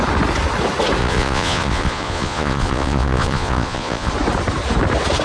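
Express passenger train running at speed, heard from an open coach door: a steady rushing noise over a low rumble, with irregular knocks and clatter from the wheels on the track.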